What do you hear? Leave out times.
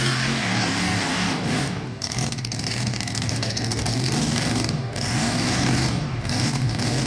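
Mini rod pulling tractor's V8 engine running at a steady low speed.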